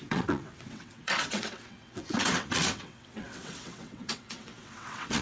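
A series of sharp knocks and thuds, irregularly spaced and several in quick pairs, from a rigid mold shell being knocked and pried loose from the sculpt during demolding.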